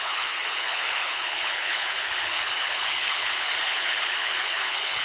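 Steady, loud FM static hiss from a Baofeng UV-5R handheld radio's speaker with its squelch open: no signal on the ISS downlink channel between the astronaut's replies.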